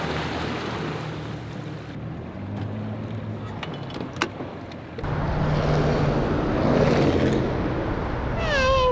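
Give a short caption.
Bass boat outboard engine running at speed, with a steady rush of water and wind.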